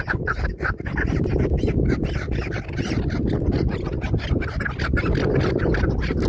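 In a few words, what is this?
partridge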